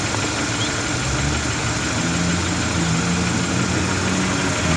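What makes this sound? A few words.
car engine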